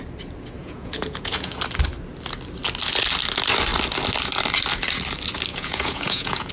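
Foil wrapper of a 2020 Select Football trading-card pack crinkling and tearing as it is pulled open by hand. It starts with scattered crackles, and the crinkling is loudest about three to four seconds in.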